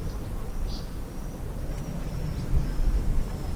Buzludzha, Bulgaria, Backside - Echos at the Backside of Buzludzha
On the windy top of the mountain, where the socialist party of Bulgaria let built Buzludzha, there is a quiet place on the back of the building, where the echoes of the voices of the visitors, that are passing by, are caught.